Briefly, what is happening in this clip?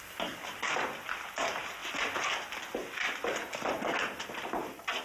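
A prisoner being beaten in a torture scene.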